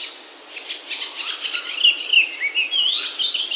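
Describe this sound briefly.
Small songbirds chirping and singing in a dense, overlapping chorus of quick high calls that runs on without a break. No pigeon cooing is heard.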